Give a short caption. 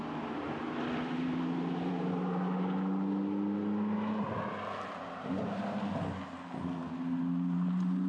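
Porsche 911 GT2 RS twin-turbo flat-six engine running hard under load, its revs rising and falling through the gears.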